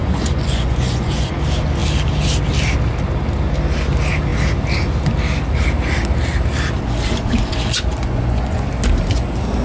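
A flexible fillet knife scraping between a kingfish fillet's thin skin and the cutting board in repeated short strokes, as the skin is cut away, over a low steady hum. A thump comes near the end.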